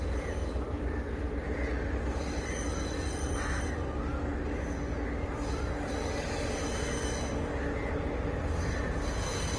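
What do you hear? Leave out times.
Diesel multiple-unit passenger train approaching on curved track: a low, steady diesel engine hum that slowly grows louder.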